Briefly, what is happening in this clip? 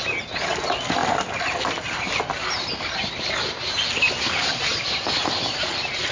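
Birds chirping and calling.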